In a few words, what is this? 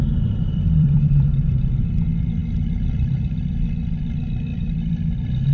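car engine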